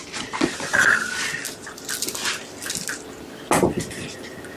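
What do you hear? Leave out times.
Scattered light taps, clicks and rustles of kittens leaping and pawing at a dangled toy on a carpeted floor.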